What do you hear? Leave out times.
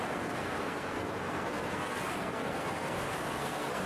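Motorboat running steadily at speed, its engine humming low under the rush of water along the hull, with wind buffeting the microphone.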